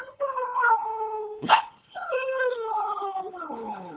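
Husky puppy howling: two long howls, each sliding down in pitch, the second dropping low near the end, with a brief sharp noise between them.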